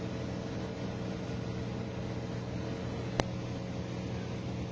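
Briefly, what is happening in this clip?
Light airplane's engine and propeller droning steadily in cruise, heard inside the cockpit.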